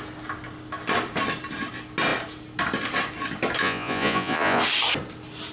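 Scattered metallic clinks and knocks from handling the loosened bolts and fuel tank on a 1960s Evinrude 3 hp outboard motor, with a louder rattling clatter about three quarters of the way in.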